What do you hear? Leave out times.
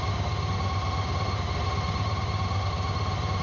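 Honda ST1300 Pan-European's V4 engine running steadily under way, heard as a loud, even low drone.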